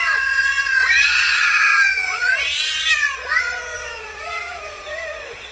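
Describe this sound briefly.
Domestic cats caterwauling at each other in a face-off: long, wavering yowls that rise and fall in pitch, one after another with only short breaks.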